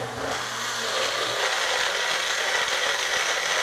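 Magic Bullet blender motor starting with a sudden kick and running steadily, blending a thick sauce of cashews, yogurt, cilantro, ginger and red curry paste toward a smooth purée. It grows louder over the first second.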